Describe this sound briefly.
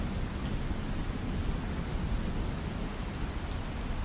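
Thunderstorm ambience: steady rain with thunder.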